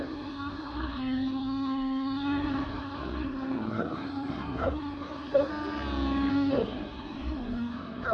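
Nitro engine of a 7HV nitro-converted RC helicopter running in flight, its pitch wavering up and down as it is flown through aerobatics. Short sharp sounds come and go over it, several in quick succession near the end.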